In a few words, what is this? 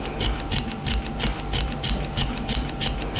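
scissors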